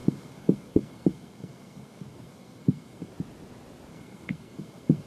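Dry-erase marker writing on a whiteboard: faint, soft taps at an irregular pace as the marker meets the board, with one brief higher squeak about four and a half seconds in.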